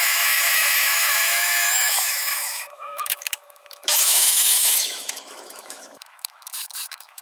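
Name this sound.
power saw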